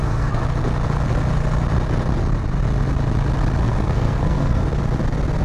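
Harley-Davidson Milwaukee-Eight 114 V-twin running steadily as the motorcycle rides along.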